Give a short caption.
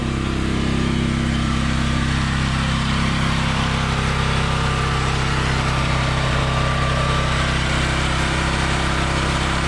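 Harbor Freight Predator 459cc single-cylinder gas engine running steadily during its break-in, loud, with its low-oil sensor disconnected.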